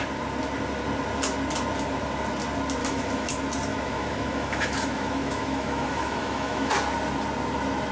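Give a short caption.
Metal fork and spoon clinking and scraping against a ceramic bowl, in scattered sharp taps, over a steady hum.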